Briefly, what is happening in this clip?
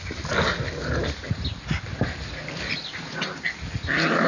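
A group of seven-week-old kelpie pups playfighting, growling in short, irregular bursts as they wrestle.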